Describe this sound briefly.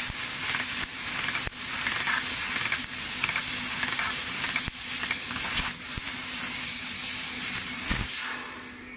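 Leapion 3015ST 1500 W fiber laser cutting sheet metal: a loud steady hiss of the cutting jet with dense crackling of spatter over a low machine hum.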